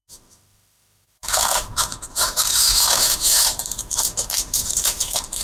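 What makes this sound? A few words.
plastic packaging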